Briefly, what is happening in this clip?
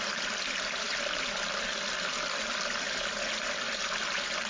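Steady running water with no breaks, the masking sound track of a subliminal-affirmation recording.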